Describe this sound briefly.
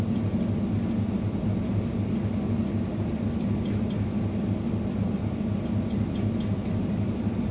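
Steady, unchanging mechanical hum of a household appliance's motor, such as an air conditioner, fan or refrigerator compressor running.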